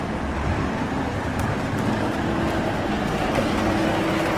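Lionel O-gauge model trains running on three-rail track: a steady rolling rumble with a faint motor hum and a few light clicks.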